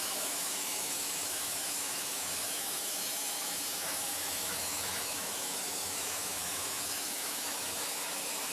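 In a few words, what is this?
aerosol spray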